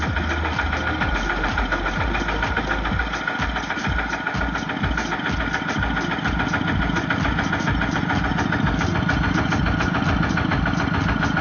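A two-wheel walking tractor's single-cylinder diesel engine running at low revs with a slow, steady chugging and a light knock.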